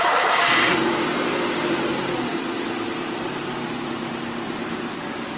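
Dodge Neon's newly swapped-in engine starting up: it catches suddenly, flares loudly for about a second, then settles into a steady idle.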